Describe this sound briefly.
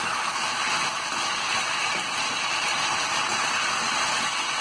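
Potato strips and chilli sauce sizzling steadily in a kadhai as they are tossed and stirred with a metal slotted spoon, with occasional light scrapes of the spoon against the pan.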